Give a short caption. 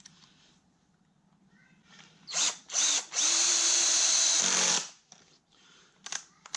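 DeWalt cordless drill driving a wood screw into a mitred 2x4 corner joint.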